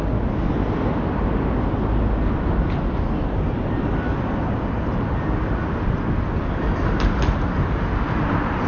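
Steady city street ambience at night: road traffic noise with a low rumble, and a few short clicks about three quarters of the way through.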